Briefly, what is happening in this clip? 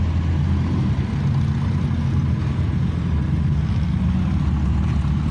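Car engines revving and driving past close by, their pitch repeatedly rising and falling. There are two sharp bangs.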